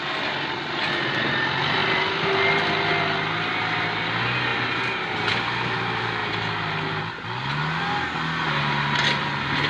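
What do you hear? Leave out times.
Diesel farm tractor engine working hard as the tractor pushes into a mound of earth and brush with its front blade, its pitch rising and falling repeatedly as the load and throttle change. A few short knocks sound through it.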